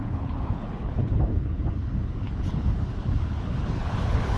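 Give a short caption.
Wind buffeting the microphone of a bicycle-mounted action camera while riding, over a steady low rumble of road and traffic noise.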